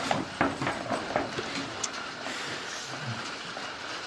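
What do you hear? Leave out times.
Goats nosing and rummaging in a black rubber feed bucket: irregular knocks, scrapes and clatter as their muzzles and horns bump the bucket.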